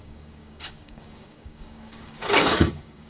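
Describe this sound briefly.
Steel frame of a portable car lift being handled and slid into place.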